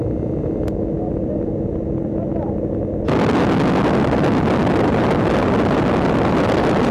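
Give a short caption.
Light aircraft's piston engine droning steadily inside the cabin.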